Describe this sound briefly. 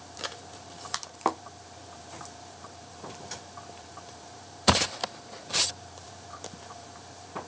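Scattered light clicks, taps and knocks of hands handling a reborn doll and its baby clothes.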